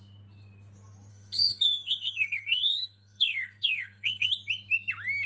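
Oriental magpie-robin singing: after a short pause, from about one and a half seconds in, a rapid run of loud whistled notes sliding up and down in pitch.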